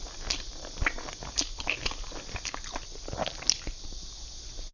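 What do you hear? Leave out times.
Close-miked eating sounds: biting into and chewing a cake, a quick run of sharp clicks and mouth smacks.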